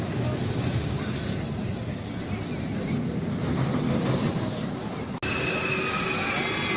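Steel roller coaster train rumbling along its track on the Icon launched coaster, with wind on the microphone. After a sudden cut about five seconds in, distant voices with rising and falling high calls are heard over the ride noise.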